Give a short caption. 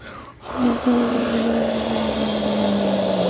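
Airbus A330 airliner passing low overhead on final approach.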